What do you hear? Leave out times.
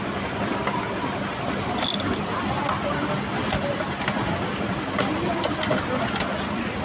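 Sharp plastic clicks and taps from the cassette mechanism and housing of a portable radio-cassette player being handled and fitted back in place, a handful spread out.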